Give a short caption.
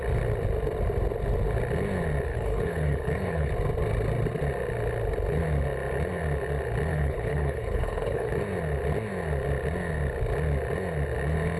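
Dirt bike engine on a trail ride, its pitch climbing and dropping over and over as the throttle is worked and gears change, with wind rushing across the microphone.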